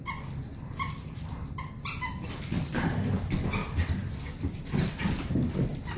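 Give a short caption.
Dog whimpering and whining: a few short, high squeaky whimpers.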